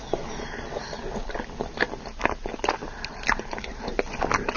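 Wet chewing and mouth clicks of someone eating soft yogurt tantuni off a fork, many small sticky smacks in quick succession.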